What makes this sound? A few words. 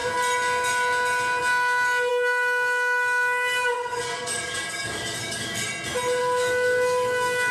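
conch shell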